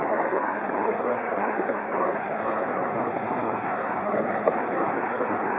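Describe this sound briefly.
Steady rushing and churning of floodwater around a bicycle moving through a flooded street, with wind buffeting the microphone.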